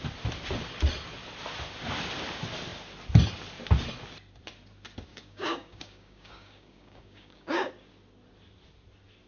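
Scuffing and thumping of a body dragged across a wooden floor, with the two loudest thumps near the middle. After a quieter stretch come two short hiccups about two seconds apart.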